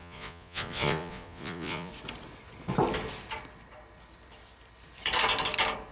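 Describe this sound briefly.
A handful of separate knocks and clunks with some rustling, from a seat belt convincer's sled seat as a person climbs into it and is buckled in with its seat belt.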